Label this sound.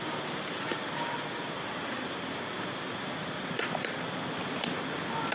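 clicks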